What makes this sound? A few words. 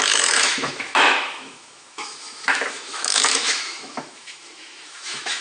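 bearing press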